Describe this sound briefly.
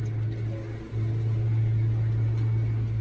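John Deere 6155R tractor on the road, heard from inside the cab.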